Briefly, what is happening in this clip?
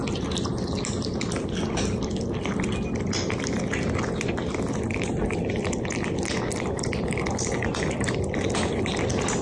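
Several kittens eating wet cat food from bowls: quiet, continuous smacking, lapping and chewing clicks from many small mouths at once.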